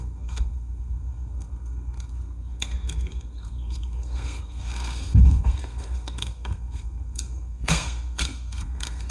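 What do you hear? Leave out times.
Plastic trim clips of a steering wheel's control-button cover clicking and snapping as the cover is pried loose by hand.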